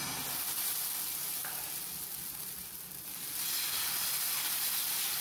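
Tomato dosa batter sizzling on a hot dosa tawa as it is poured from a ladle and spread thin in circles. The steady hiss eases a little about halfway through, then rises again.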